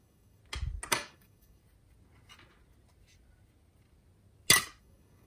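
Close handling noises as fingers set, press and lift small polymer clay pieces on a hard base with a wire armature: short soft knocks and rubs, one at the start, three close together about half a second in, and one more about four and a half seconds in.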